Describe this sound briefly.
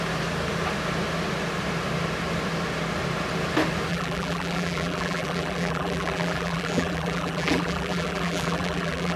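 Steady low machine hum of room equipment.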